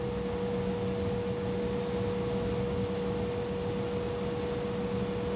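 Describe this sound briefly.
Cabin noise of an Embraer E-175 taxiing on its GE CF34 turbofans at idle: a steady rumble and hum with a constant mid-pitched whine.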